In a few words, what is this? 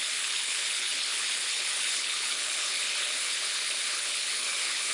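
angle grinder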